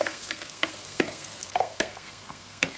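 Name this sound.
frying chicken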